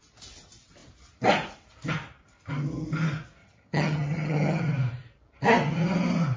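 Corgi vocalizing in a string of drawn-out, pitched calls starting about one and a half seconds in; the longest last over a second and rise, then fall in pitch.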